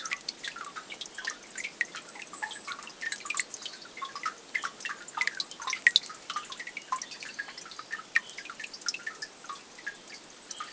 Lithuania, Jasonys, the last melting ice - the last melting ice
the last melting ice on the frozen streamlet